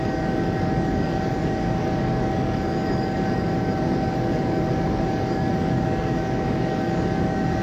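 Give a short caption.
Helicopter engine and rotor noise heard from inside the cabin in flight: a loud, steady drone with a constant high whine over it.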